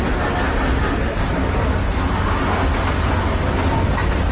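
Open-top freight wagons of a goods train rolling slowly past on the rails: a steady low rumble of steel wheels on track, with a short faint click near the end.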